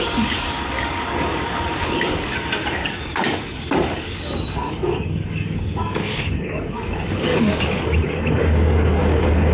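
Steady high-pitched insect drone, like crickets, with two sharp snaps about half a second apart a little under three and a half seconds in.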